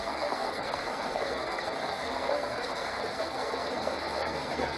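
Steady rush of water running down a gold sluice box and pouring off its end, splashing into the tub below.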